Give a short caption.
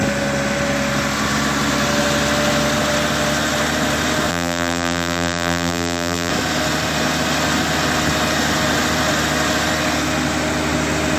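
Massey Ferguson 399 tractor's six-cylinder Perkins diesel engine running steadily while the tractor drives, heard from the driver's seat. Several steady whining tones sit over the engine note, drifting slightly in pitch.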